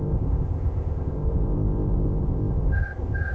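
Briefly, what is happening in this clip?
A 2023 Toyota RAV4 driving, with a steady engine and road rumble.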